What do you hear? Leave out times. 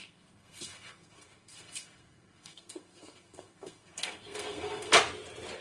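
Scissor lift table being pushed on its casters.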